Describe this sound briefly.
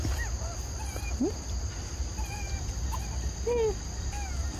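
Steady high drone of forest insects.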